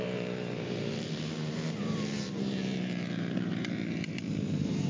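Grasstrack racing motorcycle engines running hard, several at once, their pitch rising and falling as the riders throttle off and on through the bends.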